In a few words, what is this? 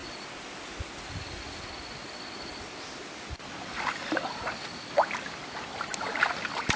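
water splashing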